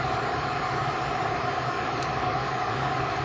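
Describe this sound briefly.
Stirling engine running steadily just after starting, turning its belt-driven generator, with its cooling pump and radiator fan running alongside. It makes a steady machine hum.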